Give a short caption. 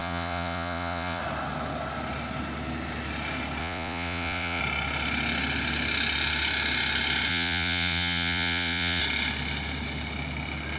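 Bomag asphalt paver running steadily as it lays asphalt: a constant diesel hum with a higher whine that rises and falls in pitch.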